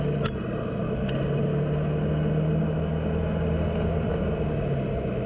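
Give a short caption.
Vehicle engine running on the move, with wind and road noise. Its pitch steps up and down several times as it speeds up and eases off, with occasional light rattles.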